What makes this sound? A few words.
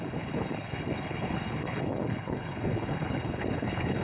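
motorcycle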